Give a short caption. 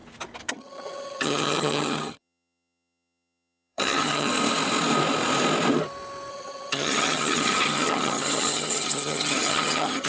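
A chuck key clicking faintly as a black walnut bowl is tightened in a wood lathe's chuck.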